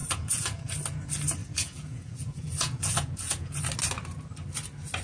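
A deck of tarot cards being shuffled by hand: a quick, irregular patter of card clicks and flicks that stops near the end.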